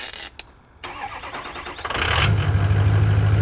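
A pickup truck's engine cranks over and catches about two seconds in, then settles into a loud, steady idle.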